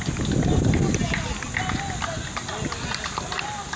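Outdoor ambience of spectators: faint, indistinct voices, a low rumble strongest in the first second, a few short sharp clicks, and a steady high-pitched drone.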